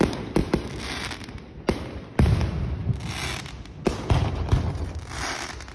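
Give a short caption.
Aerial display fireworks going off in rapid volleys of sharp bangs and crackles, dense and loud throughout, with a couple of brief lulls before the barrage picks up again.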